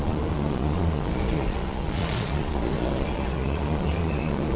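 City bus running, a steady low engine and road noise, with a brief hiss about two seconds in.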